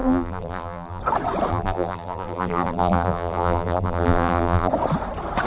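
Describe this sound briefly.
Water splashing and rushing along the hull of a one-person outrigger canoe as it is paddled with steady strokes, the paddle blade entering and pulling through the water, with wind rumbling on the microphone.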